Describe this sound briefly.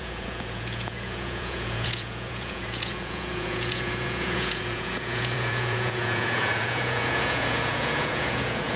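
A Trenitalia Minuetto diesel multiple unit running into the station, its diesel engines giving a steady low drone as it draws close.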